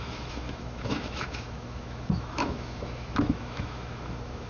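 Handling noise from a corded impact drill being put down on a work table: a few light knocks and two sharper thumps, about two and three and a half seconds in, as its plastic body and side handle meet the table.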